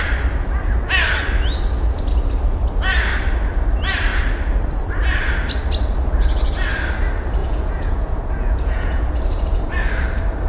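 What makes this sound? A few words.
crow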